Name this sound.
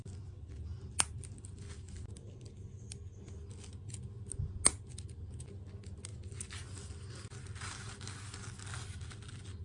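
plastic wrapper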